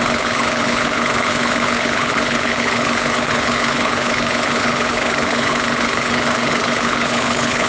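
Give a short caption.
Steady mechanical hum and whir, unchanging throughout, with a constant low drone and a fixed higher tone over a faint hiss.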